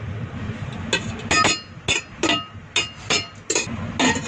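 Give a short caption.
A steel serving spoon clinking against a stainless steel rice pot and plate as cooked rice is scooped out.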